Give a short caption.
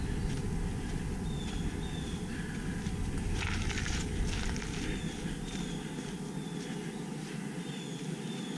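A songbird sings a long series of short, falling whistled notes, repeated in twos and threes.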